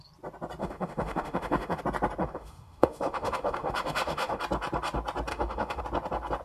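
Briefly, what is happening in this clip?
A coin scratching the coating off a scratchcard. There are two spells of rapid back-and-forth scraping.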